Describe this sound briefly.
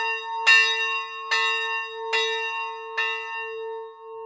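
The small 60 kg church bell 'Imrich', tuned to B″ (B-flat) and attributed to the Dytrych foundry of 1983, swinging and ringing alone.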